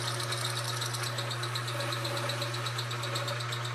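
Vertical milling machine running, its cutter milling an aluminium block under power feed: a steady motor hum with a fast, even pulsing from the cut.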